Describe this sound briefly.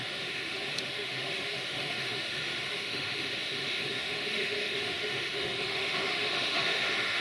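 Steady hum of a multirotor camera drone's propellers.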